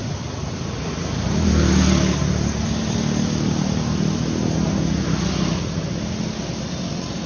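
A motor vehicle's engine passing by, swelling about a second in, loudest soon after, and fading away by about five seconds in.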